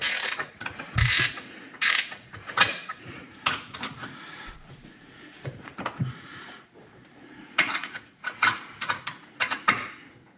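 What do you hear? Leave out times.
Hand ratchet clicking in repeated quick runs with short pauses between them, as fasteners are worked during an oil catch can install in the engine bay.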